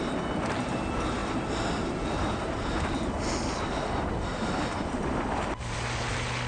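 A Hyundai SUV driving hard through deep snow: a loud, dense rush of engine, tyres and thrown snow. About five and a half seconds in it cuts off sharply and gives way to a steady low hum.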